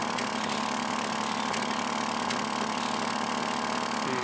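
1994 Toyota Celica engine idling steadily at the tailpipe, a smooth idle at about 1100 rpm.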